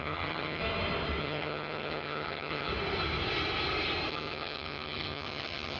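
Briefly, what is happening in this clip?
Boeing 777-300ER's twin GE90 turbofan engines on landing approach with gear down.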